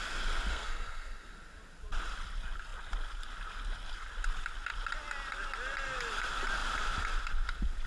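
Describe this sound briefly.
Shallow surf washing at the shoreline, with wind rumbling on the microphone.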